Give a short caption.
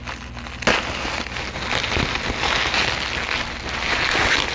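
Bubble wrap crinkling and crackling as hands work an item out of a tight bubble-wrap sleeve.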